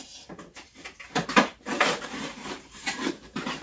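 Cardboard packaging of a camera box being handled: irregular rustling, scraping and light knocks as inserts and accessories are lifted out.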